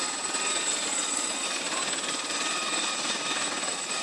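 Helicopter running: a steady high turbine whine over an even rushing rotor noise.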